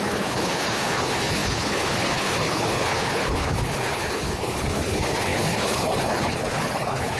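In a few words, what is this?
ocean waves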